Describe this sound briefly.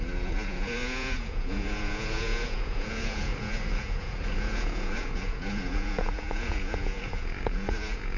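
Sherco SE-R 250 two-stroke enduro bike engine revving up and down as it is ridden along a rough dirt trail, with wind buffeting the helmet-camera microphone and scattered knocks from the trail.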